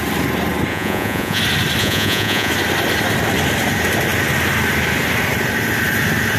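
A motor vehicle's engine running steadily under dense road noise, with a steady high whine that joins about one and a half seconds in.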